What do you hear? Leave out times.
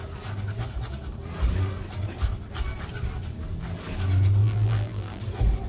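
A dog panting, with irregular clicks and scrapes of a whisk stirring in a pot.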